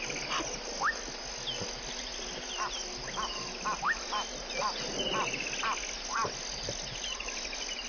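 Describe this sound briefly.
Dusk bush chorus of insects and frogs: a steady, pulsing high insect trill with many short clicking frog calls and a few brief falling high-pitched calls scattered through it.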